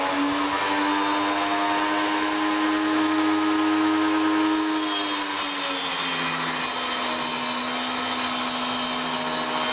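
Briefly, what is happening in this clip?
Schwarzbau TS250A table saw being switched on.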